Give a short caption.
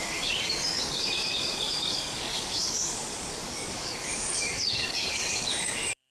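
Several songbirds singing and chirping over steady background noise.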